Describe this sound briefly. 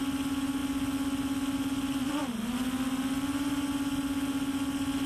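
MJX Bugs 5W quadcopter's brushless motors and propellers running with a steady, loud hum, heard from the camera on board.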